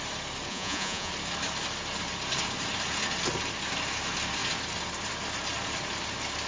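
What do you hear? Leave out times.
Engine of a parked medium-duty roll-off truck idling steadily.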